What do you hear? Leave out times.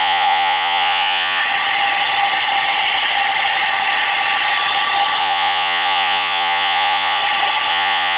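Hair dryer running with a steady whine, drying a dog's coat.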